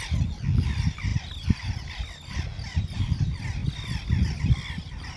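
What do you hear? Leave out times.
Many birds chirping and calling in a busy, overlapping chorus of short high notes, over an uneven low rumble.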